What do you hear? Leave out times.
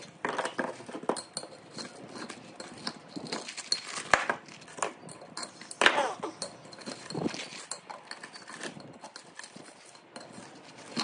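Irregular metallic clinks, knocks and scrapes of hand tools working burnt copper windings out of a three-phase electric motor's stator, with a few louder strikes.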